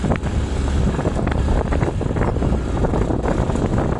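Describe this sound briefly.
Wind buffeting the microphone of a camera on a moving motorbike or scooter: a heavy, steady low rumble with irregular gusty crackles, covering the vehicle's own running noise.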